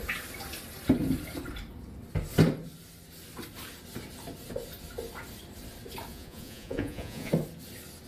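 Kitchen clatter: dishes and utensils knocking now and then, a few separate knocks over a steady background hiss.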